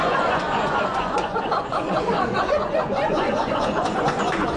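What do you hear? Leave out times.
A room full of guests laughing at a joke, many voices overlapping with some chatter.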